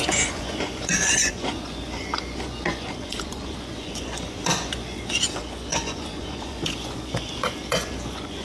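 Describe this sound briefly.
Eating utensils clinking and tapping against dishes during a meal.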